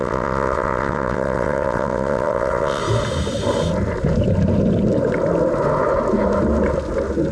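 A scuba diver's open-circuit regulator, heard underwater through a camera housing as a continuous muffled rushing. A short hiss comes about two and a half seconds in, then a louder low rumble of exhaled bubbles.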